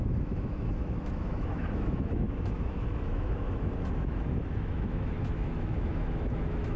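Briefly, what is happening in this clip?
Ultralight trike's engine running under a heavy rush of wind on an open-air microphone through the approach and landing rollout, its pitch shifting as the throttle changes.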